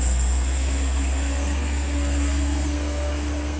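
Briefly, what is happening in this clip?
Mitsubishi Canter light truck's diesel engine running under load as the truck drives past uphill, a steady low drone.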